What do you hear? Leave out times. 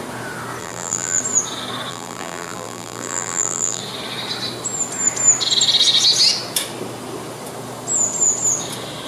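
Eurasian blue tit singing.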